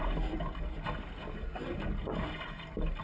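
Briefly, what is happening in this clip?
Lake water slapping and splashing irregularly against the hull of a small Sunfish-type sailboat under way, with wind rumbling on the microphone.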